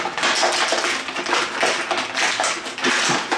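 Plastic toy packaging crackling and rustling as it is handled, in irregular surges, while action figures are worked free of it.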